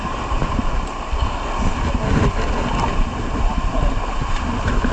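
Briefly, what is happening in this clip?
Steady rushing of flowing river water, with wind and buffeting rumbling on the microphone.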